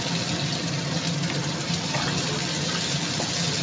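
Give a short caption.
Sliced chilies, shallots, garlic and dried mushrooms sizzling in hot oil in a nonstick frying pan while a wooden spatula stirs them, with a few sharp taps of the spatula against the pan. A steady low hum runs underneath.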